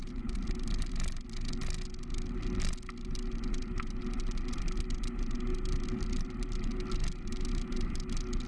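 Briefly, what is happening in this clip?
Steady wind and rolling noise on a bicycle-mounted action camera's microphone during a ride, heavy in the low end, with frequent small rattles and ticks from the bike and its mount.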